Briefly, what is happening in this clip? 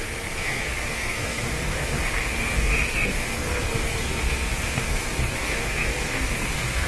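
White-tailed eagle whining: repeated high, wavering calls that come and go throughout, over a steady background hiss.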